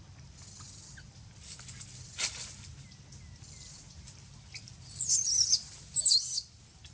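Infant long-tailed macaque crying: two shrill, wavering squeals about four and a half seconds in, the second shorter and louder.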